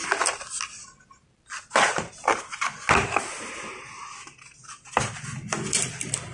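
A Hot Wheels blister pack, a plastic bubble on a cardboard card, being handled and turned over in the hands, giving scattered crinkles and clicks, the sharpest about three seconds in.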